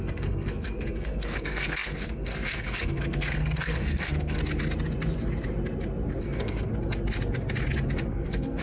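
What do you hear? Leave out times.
A 3x3 Rubik's Cube being solved by hand: quick runs of plastic clicking as its loose, smooth-turning layers are twisted.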